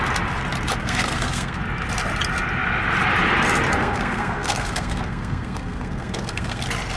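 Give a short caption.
A person chewing a banh mi with small crackles from the crusty baguette, over steady traffic noise that swells and fades several times as vehicles pass.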